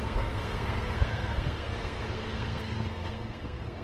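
Steady low engine rumble with a constant low hum, easing off slightly near the end.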